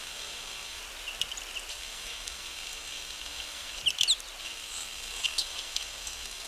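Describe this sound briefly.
Small songbirds at the feeders giving short high chirps and twitters on and off, in brief clusters, over a steady background hiss.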